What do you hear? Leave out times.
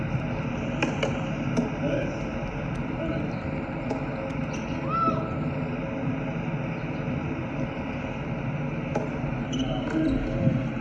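Tennis ball bouncing on a hard court and being struck with rackets, heard as scattered sharp knocks over a steady background of distant voices and outdoor hum.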